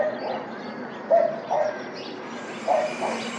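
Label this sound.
animal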